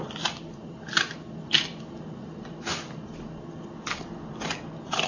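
Knife cutting through a raw green pepper held in the hand, chunk by chunk: about six short, crisp, faint cuts roughly a second apart.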